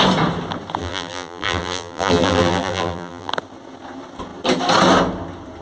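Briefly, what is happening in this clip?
Doors of an old Zremb residential lift being shut and latched: a series of clunks, scrapes and sharp clicks.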